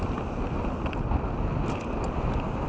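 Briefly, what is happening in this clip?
Mountain bike riding fast down a gravel trail: wind buffeting the action camera's microphone over the steady rumble of the tyres on loose gravel, with scattered clicks and rattles from stones and the bike.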